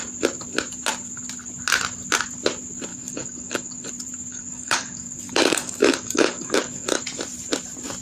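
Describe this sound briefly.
Hard, half-roasted grey clay crunching as it is bitten and chewed: irregular sharp cracks.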